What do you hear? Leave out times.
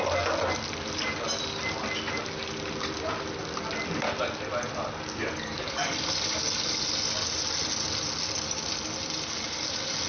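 Falafel balls deep-frying in an electric deep fryer.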